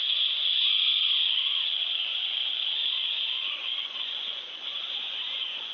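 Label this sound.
water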